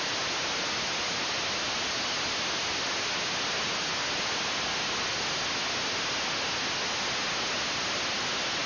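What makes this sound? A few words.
rocket engine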